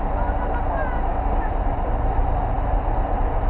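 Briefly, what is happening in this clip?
Steady running noise of vehicles at idle, with indistinct voices in the background.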